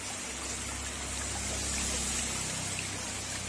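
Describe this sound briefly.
Steady trickling, splashing water in a paludarium, with a faint steady hum underneath.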